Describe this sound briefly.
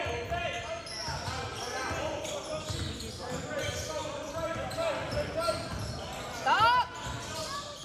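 A basketball game on a hardwood gym floor: the ball bouncing as it is dribbled, many short sneaker squeaks, and players' and spectators' voices echoing in the large hall.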